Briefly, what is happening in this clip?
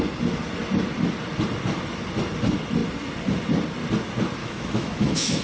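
Seoul Metro Line 1 electric train running out of the station.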